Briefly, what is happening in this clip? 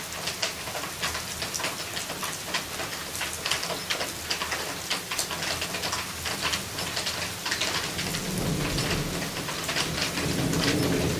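Rain falling steadily, a dense patter of drops.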